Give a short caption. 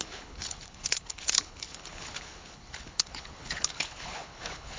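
Thin dry twigs snapping and clattering as they are broken and laid by hand over split kindling. The sound is a string of sharp, irregular cracks over a soft rustle.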